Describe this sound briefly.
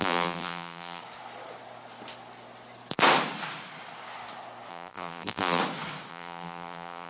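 A string of single 9mm handgun shots fired one at a time.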